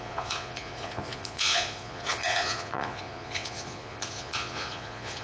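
Metal tongs and a knife clicking and scraping against a ceramic baking dish as roast pork is cut and lifted, in irregular short clatters, the loudest about one and a half and two and a half seconds in.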